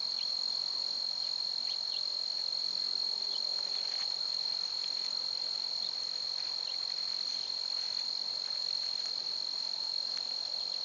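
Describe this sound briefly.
Continuous high-pitched insect trilling, cricket-like, steady and unbroken throughout.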